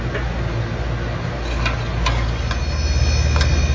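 A metal spoon clinking against a stainless steel pan about five times while stirring a cream sauce, over a steady low hum that grows louder from about two-thirds of the way in.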